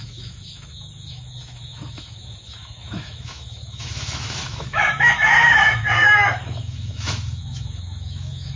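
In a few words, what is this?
rooster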